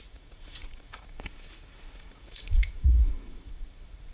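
Handling noise close to the microphone: two sharp clicks about two and a half seconds in, followed by a pair of dull low thumps, over faint room tone.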